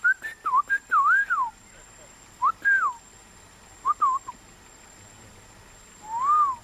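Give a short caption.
Clear whistled notes, each rising and falling in pitch, given in short phrases of two to five notes with pauses between.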